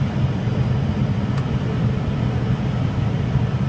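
Steady cockpit noise of an Airbus airliner on final approach: a low engine hum under an even rush of airflow.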